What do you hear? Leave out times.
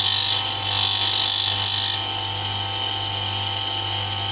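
Electric motor spinning a felt polishing wheel with a steady hum.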